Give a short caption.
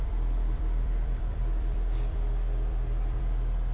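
A steady low machine hum over a faint hiss, unchanging throughout.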